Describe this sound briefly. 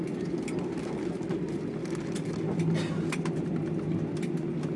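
Airliner cabin noise: a steady low rumble as the jet rolls on the ground, with scattered light clicks and rattles.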